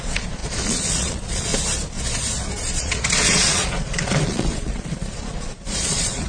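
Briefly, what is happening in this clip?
Hands squeezing and crumbling clumps of baking soda powder in a plastic tub.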